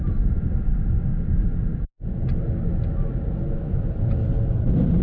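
Amtrak Auto Train passenger car running along the rails at speed, heard from inside as a steady low rumble. The sound drops out for a moment about two seconds in and gets louder near the end.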